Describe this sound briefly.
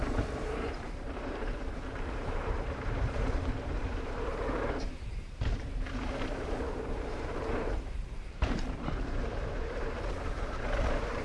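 Mountain bike descending a forest trail fast.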